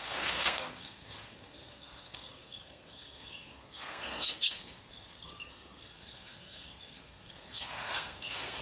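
Leaves and twigs rustling in three short bursts as a gloved hand works in a bush. The middle burst is the loudest, with two sharp snaps. Faint bird chirping repeats underneath.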